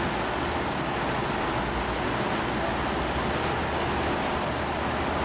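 SRT Viper GTS-R race car's V10 engine idling steadily.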